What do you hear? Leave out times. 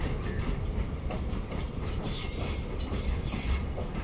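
Container flat wagons of a long freight train rolling past, with a steady rumble and clatter of steel wheels on the rails. Brief high-pitched wheel squeals cut in several times.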